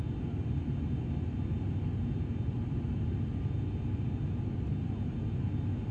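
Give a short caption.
Steady cabin drone of an ATR-42's twin turboprop engines and propellers during the climb after takeoff, a loud low rumble with a few faint steady tones above it.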